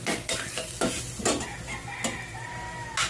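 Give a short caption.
Metal spatula scraping and clacking against a stainless-steel pan as diced onion and bell pepper are stirred in soy and oyster sauce, over a steady sizzle.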